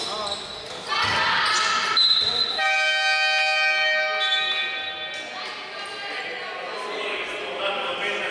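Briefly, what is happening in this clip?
A basketball bouncing on a wooden gym floor during play, with players calling out, echoing in a large sports hall.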